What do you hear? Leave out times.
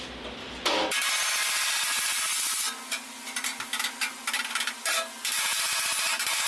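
Body hammer striking the edge of a stainless steel sheet panel against a hand-held dolly. A few light taps come first.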